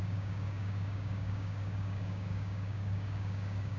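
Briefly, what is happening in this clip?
Steady low hum with a faint hiss over it, unchanging in level throughout.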